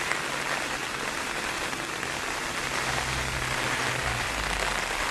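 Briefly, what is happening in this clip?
Heavy rain falling steadily on pavement, an even hiss.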